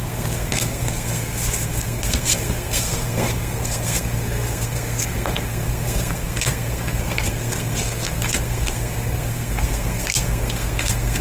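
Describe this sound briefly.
Baseball trading cards being leafed through and sorted by hand: scattered soft clicks and snaps of card edges, with a steady low hum underneath.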